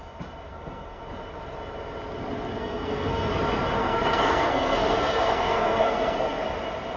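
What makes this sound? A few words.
locomotive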